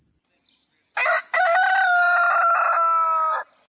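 A rooster crowing once, about a second in: a short first note, then a long held note whose pitch sinks slightly before it stops.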